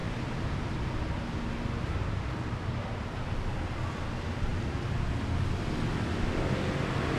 Soundscapes > Urban
250827 182841 PH Traffic and very loud thunderclap in Manila
Traffic and very loud thunderclap in Manila. I made this recording from the entrance of the Mall of Asia, located in Manila, Philippines. One can hear traffic in the wide wet street in front of the mall, and a very loud thunderclap on the left at #0:23. Quite impressive ! Recorded in August 2025 with a Zoom H5studio (built-in XY microphones). Fade in/out applied in Audacity.